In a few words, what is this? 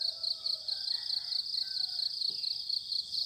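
cricket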